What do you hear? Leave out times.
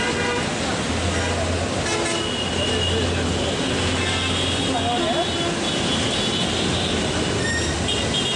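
Busy road traffic with vehicle horns tooting again and again in short blasts, over a steady hum of traffic and people's voices.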